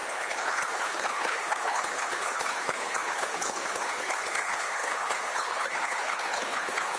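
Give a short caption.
Audience applauding.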